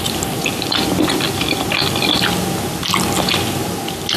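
Close-miked mouth sounds of someone eating keto spaghetti made with Miracle (shirataki) noodles in meat sauce: soft wet chewing with scattered sharp little smacks and clicks, a few of them louder, about a second apart.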